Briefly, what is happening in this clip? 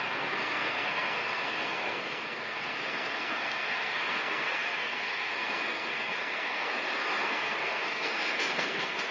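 Container freight train's wagons passing at speed, wheels clattering on the rails with a steady rushing noise.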